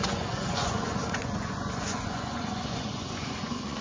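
Chevy Colorado's 2.8-litre Duramax four-cylinder turbodiesel running under load as it tows a car-hauler trailer up a rocky trail, a low steady rumble.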